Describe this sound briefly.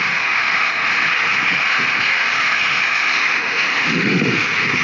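A huge flock of rooks and jackdaws calling all at once as it gathers to roost, a dense, unbroken din of many birds.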